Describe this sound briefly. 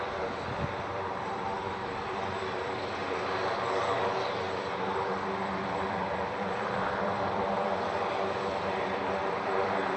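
AgustaWestland AW139 helicopter's twin turboshaft engines running with the main rotor turning, on the ground before lift-off.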